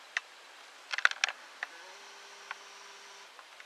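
Handling noise from a handheld camera: a few sharp clicks and taps, most of them bunched together about a second in, with a faint steady hum for just over a second in the middle.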